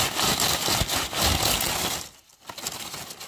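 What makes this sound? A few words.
rustling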